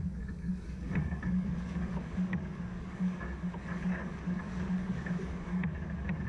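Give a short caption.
Sailboat under spinnaker moving through the water, with wind rushing over the camera microphone as a steady low rumble and a few light ticks scattered throughout.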